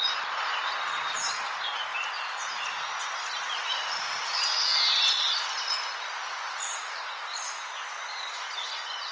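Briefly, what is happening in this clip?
Birds chirping and calling over a steady outdoor background noise.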